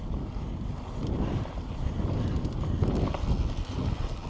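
Mountain bike rolling fast down a dirt trail: wind buffeting the microphone over a low rumble of knobby tyres on packed dirt, with a few sharp clicks from the bike along the way.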